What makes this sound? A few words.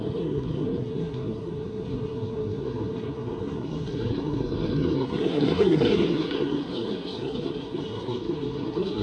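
roller coaster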